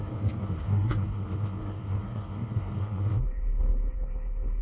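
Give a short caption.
Car horns in stopped traffic.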